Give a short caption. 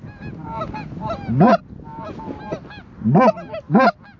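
Goose honks and clucks, loud and close, some single and some in quick runs of two to four, over a faint hiss.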